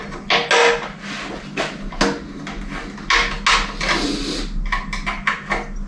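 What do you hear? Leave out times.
Metal tools and small bicycle parts clinking and knocking as a bike frame's fittings are taken off, likely the rear brake: many irregular taps and clatters, with a faint steady hum underneath.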